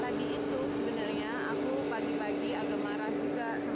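Loud steady mechanical hum holding one constant low tone, from a machine the speaker takes for a generator.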